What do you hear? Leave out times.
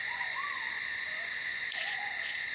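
Night ambience: a steady, unbroken insect chorus, with several short rising-and-falling calls and a few faint sharp ticks over it.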